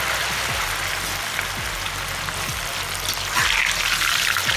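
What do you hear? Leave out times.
Boiled noodles dusted with flour deep-frying in hot oil.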